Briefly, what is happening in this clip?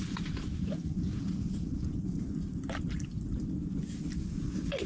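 Close-up crunching and chewing of a crisp pan-cooked pizza.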